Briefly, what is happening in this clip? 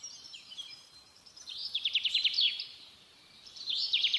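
A songbird singing.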